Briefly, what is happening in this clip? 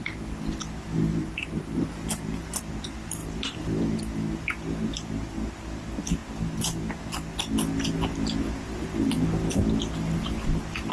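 Popcorn being chewed with the mouth close to the microphone: soft, irregular crunching with many small crackles.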